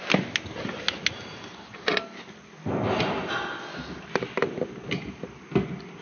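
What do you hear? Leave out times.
Scattered metal clinks and knocks from hand tools worked against a Cat D7G dozer's steel gear housing.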